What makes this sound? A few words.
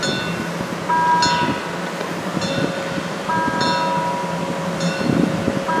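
crossing bell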